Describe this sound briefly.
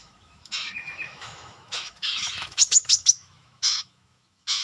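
Brown-throated sunbird giving short, sharp upward-hooking chirps and a few brief trills.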